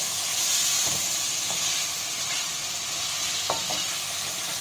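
Chicken pieces sizzling in hot oil in a metal karahi as they are fried with onions and ginger-garlic paste, stirred with a plastic spatula that scrapes and knocks against the pan. A sharper knock with a brief ring comes a little over three and a half seconds in.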